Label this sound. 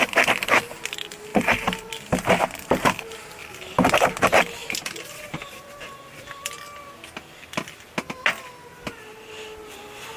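paint smearing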